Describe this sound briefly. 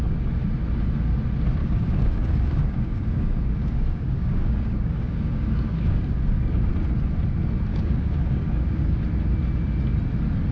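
Cabin noise of a Boeing 777-300 airliner taxiing slowly: a steady low rumble of the engines at taxi power and the rolling gear, with a faint steady whine above it.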